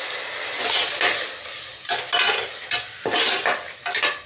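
Metal ladle stirring and scraping against the inside of a pressure cooker while onions and ginger-garlic paste fry and sizzle in the oil. The sizzle is steady at first; from about one and a half seconds in, a run of short, irregular ladle scrapes and knocks comes through.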